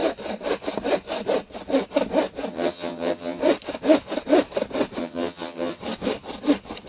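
Hand saw cutting through green pine wood in quick, even strokes, about six a second, stopping abruptly near the end.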